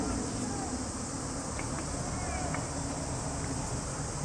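A steady, high-pitched chorus of summer insects buzzing, over a low rumble, with a few faint short chirps.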